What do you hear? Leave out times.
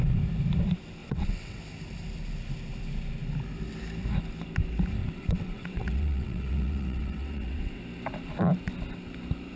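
Small motorboat running at speed over choppy water, its engine steady under the rush of water and spray. Wind rumbles on the microphone at times, and sharp slaps come as the hull hits the waves, several in quick succession in the later part.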